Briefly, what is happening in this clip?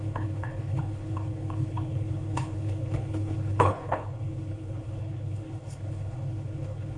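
Wooden spoon stirring and scraping a mix of shredded salt cod, potato sticks and beaten egg in a frying pan.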